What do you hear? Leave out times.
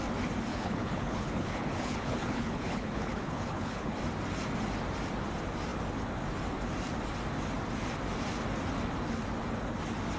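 Steady loud rumbling noise of a shake-table earthquake test, the table driving a full-scale wooden house, with frequent faint clicks over the rumble.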